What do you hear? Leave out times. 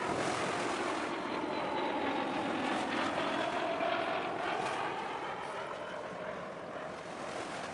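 Sea waves washing in, with wind on the microphone, in several swells.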